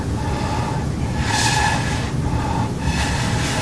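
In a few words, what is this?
blowing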